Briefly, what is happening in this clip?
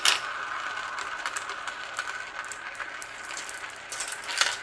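Glass marbles rolling and clattering through a plastic marble run, many of them circling together in its large funnel bowl.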